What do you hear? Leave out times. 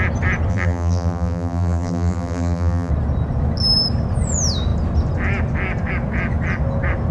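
Birds calling over a steady low background: repeated sharp whistles sweeping downward, short rapid trills of about five notes, and low short calls.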